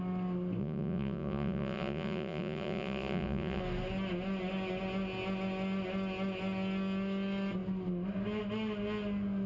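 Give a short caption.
Kia one-make race car's engine heard from inside the cockpit, running hard at mostly steady revs.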